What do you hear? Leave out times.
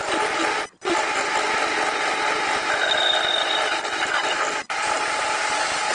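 Metal lathe running with a steel con rod spinning between centres while it is smoothed by hand, metal rubbing on the turning work.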